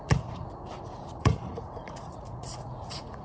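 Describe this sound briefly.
A basketball bouncing on a concrete driveway, four single sharp thuds.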